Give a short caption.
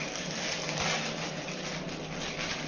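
Plastic packaging crinkling and rustling in irregular bursts as a skincare bottle is unwrapped by hand, over a steady low hum.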